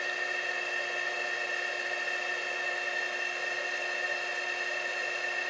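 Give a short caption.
A small electric blower runs with a steady whine.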